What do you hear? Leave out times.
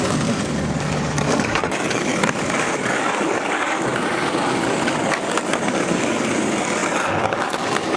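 Skateboard wheels rolling on rough asphalt, a steady gritty rumble broken by sharp clacks of the board.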